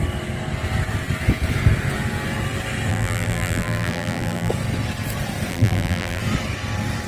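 Small engine of a grass cutter (brush cutter) running steadily and faintly, a low continuous drone with a faint steady whine above it.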